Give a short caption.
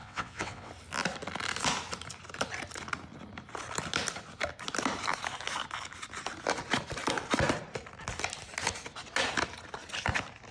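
Clear tape seal being peeled from a small paperboard box and the box opened by hand: crackling, tearing and sharp snaps and clicks of card.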